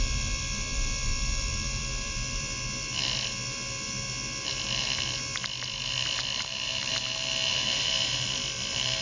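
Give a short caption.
Electric toothbrush buzzing with its head in a tray of water, switched on and off.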